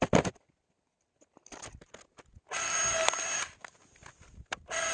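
Electric log splitter's motor running twice, for about a second each time, with a steady whine as the ram drives a log through the wedge. A sharp wooden knock near the start, as a log is set down.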